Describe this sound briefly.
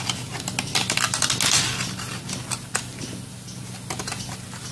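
Origami paper being folded and creased by hand.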